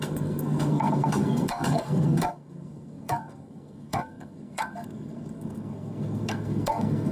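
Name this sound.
metal knocks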